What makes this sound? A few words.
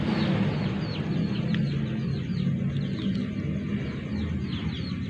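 rooster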